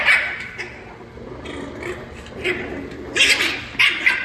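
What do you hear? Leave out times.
French bulldog puppies yipping and barking in short bursts while play-fighting.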